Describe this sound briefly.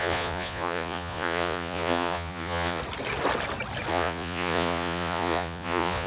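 Footsteps splashing through shallow water at the shoreline at a walking pace, with gentle surf lapping.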